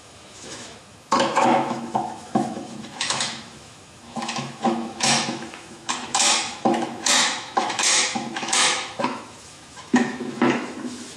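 The key-operated lock of a Singer sewing machine's curved wooden cover being worked: a run of irregular sharp clicks and knocks from the lock and the wooden case, loudest in the middle. The lock is working.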